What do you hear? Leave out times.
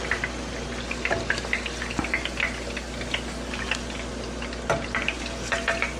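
Breaded chicken tenders frying in shallow hot oil: a steady sizzle dotted with frequent sharp crackles and pops.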